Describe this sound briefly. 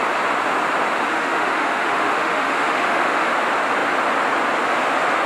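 Steady rush of breaking surf and whitewater, with no separate crashes standing out.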